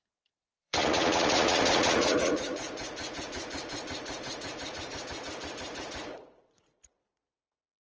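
Yugo M70 AK rifle in 7.62×39 fired rapidly, a long fast string of evenly spaced shots lasting about five seconds, emptying the magazine. A few small clicks of rifle handling follow near the end.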